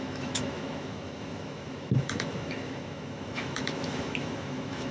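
A few scattered computer keyboard clicks, with one louder dull thump about two seconds in.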